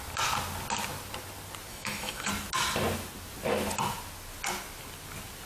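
Screwdriver turning the green ground screw on a light switch to tighten the ground wire: scattered small metallic clicks and ticks at irregular spacing.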